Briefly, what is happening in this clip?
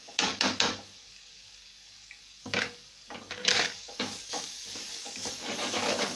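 Carrots sautéing in butter in a frying pan.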